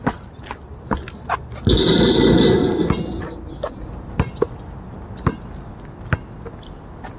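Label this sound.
basketball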